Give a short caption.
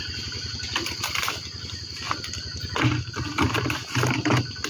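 Insects droning steadily on one high note.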